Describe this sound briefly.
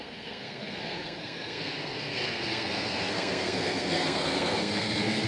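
Four-engine Boeing 747 jet passing low overhead.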